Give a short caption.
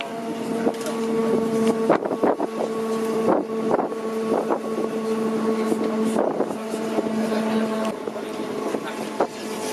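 Steam rotary snowplow Xrotd 9213 working through deep snow.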